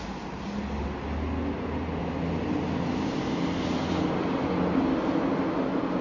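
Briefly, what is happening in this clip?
A motor vehicle's engine running, its low hum rising a little in pitch and growing gradually louder over a steady hiss of street noise.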